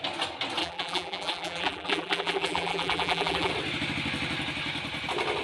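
Dongfeng 20 HP water-cooled hopper diesel engine, a single horizontal cylinder, starting up: irregular knocks at first, then about one and a half seconds in it fires regularly and settles into a fast, steady knocking run.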